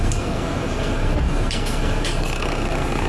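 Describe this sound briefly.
Inside a vehicle driving on a wet road: a steady low engine hum with tyre and road noise, broken by a few sharp clicks and rattles.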